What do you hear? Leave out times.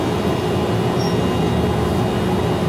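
Steady background rumble with a constant low hum and no distinct events.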